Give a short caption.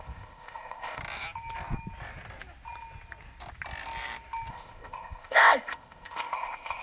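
Neck bell on a water buffalo ringing almost continuously as the buffaloes haul a loaded straw cart, a thin steady ring that fades and returns, over the low rumble of the cart and hooves on the muddy track.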